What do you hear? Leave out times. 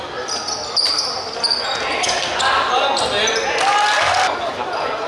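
Basketball game in a sports hall: the ball bouncing on the hardwood court amid players running, with loud shouts from players and onlookers that come and go, echoing in the large hall.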